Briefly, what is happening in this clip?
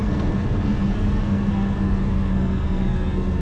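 Semi-truck diesel engine and road noise heard inside the cab while driving: a steady low rumble.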